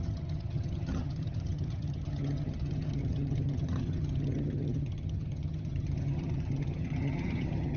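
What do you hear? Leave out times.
A large group of motorcycles, mostly V-twin cruisers, running at idle together in a steady low rumble.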